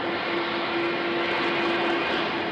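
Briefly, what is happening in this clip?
Antonov An-124's four D-18T turbofan engines at takeoff power as the freighter climbs out. A loud rushing noise with a steady hum, growing louder and brighter as it comes closer.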